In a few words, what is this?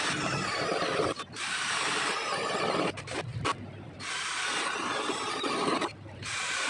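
cordless drill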